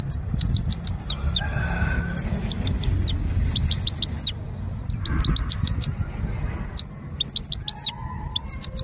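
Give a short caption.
Himalayan goldfinch singing.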